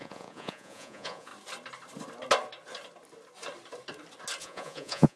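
Clanks, knocks and scuffs of someone climbing a metal ladder, with two sharper knocks about halfway through and near the end.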